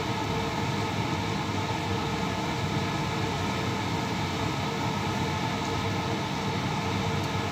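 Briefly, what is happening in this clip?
Steady fan-like whooshing with a faint hum.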